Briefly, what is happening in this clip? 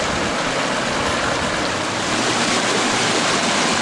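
Whitewater rapids of a small rocky river rushing over granite ledges.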